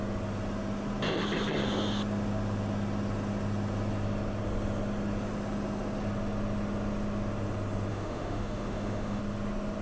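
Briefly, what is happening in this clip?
Cirrus SR20's piston engine and propeller droning steadily inside the cockpit at reduced power on final approach.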